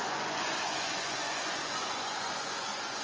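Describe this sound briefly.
A vehicle passing.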